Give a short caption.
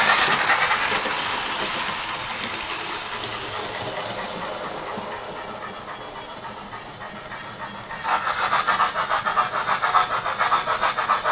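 Steam locomotive sounds from a Hornby model's DCC sound decoder, played through its small on-board speaker: a rapid steady chuffing rhythm over hiss.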